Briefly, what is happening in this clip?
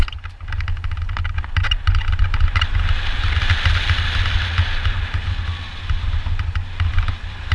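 Mountain bike riding fast over a gravel forest trail: wind rumbling on the microphone, with tyres crunching and the bike rattling over the rough surface.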